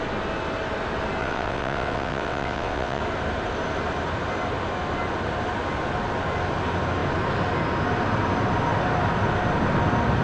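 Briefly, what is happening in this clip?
Jet engines of a Boeing 787-9 Dreamliner, Rolls-Royce Trent 1000 turbofans, at high thrust as the airliner begins its takeoff roll.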